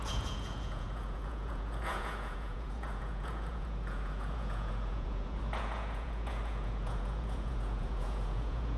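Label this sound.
table tennis ball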